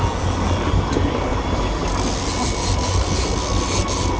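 Fishing boat's engine running at trolling speed, a steady low rumble.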